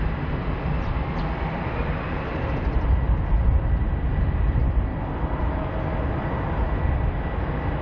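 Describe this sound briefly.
F/A-18E Super Hornet twin F414 turbofan jet engines running at taxi power: a steady low rumble with a faint high whine.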